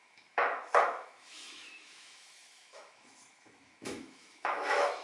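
Handling noises: two short scraping knocks about a second in, then a longer rough rubbing and knocking near the end, like things being picked up and moved.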